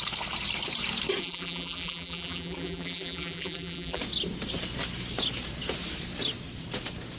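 Water trickling and dripping, with sharp drip-like plinks scattered throughout.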